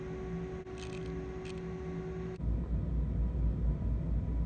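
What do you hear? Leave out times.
Steady hum of lab equipment with a few light plastic clicks from a hand-held micropipette.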